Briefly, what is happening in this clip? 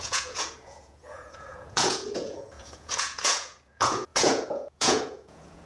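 A toy foam-dart blaster firing a run of about a dozen sharp pops, some in quick pairs and triples, as paper cups are shot off a shelf.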